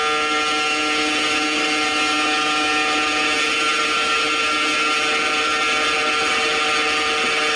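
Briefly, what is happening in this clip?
Ingenuity Mars helicopter test vehicle's counter-rotating rotors spinning inside a vacuum chamber at Mars-like pressure: a steady whirring hum with several held tones over a hiss.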